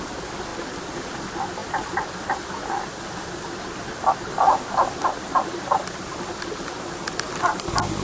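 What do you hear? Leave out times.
Tago's frogs calling.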